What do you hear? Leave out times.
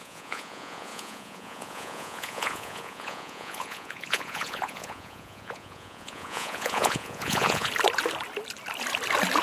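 Water splashing and sloshing as a hooked trout thrashes in shallow water close to the bank.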